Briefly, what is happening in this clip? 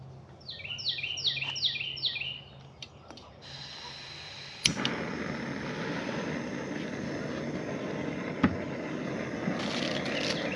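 Jetboil gas stove being lit.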